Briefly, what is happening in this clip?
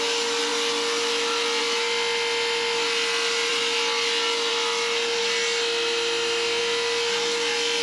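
Small benchtop table saw running with a steady whine while ripping a long iroko plank along its length, the blade cutting through the wood.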